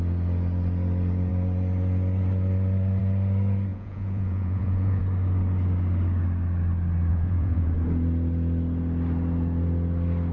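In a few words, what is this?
car engine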